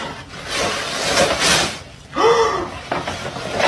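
A person gasping: a breathy, drawn-out intake of about two seconds, then a short voiced 'oh' about two and a half seconds in.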